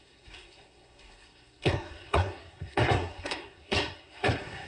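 Kitchenware knocking and clinking on a wooden butcher-block counter: about eight sharp, irregular knocks that begin about two seconds in.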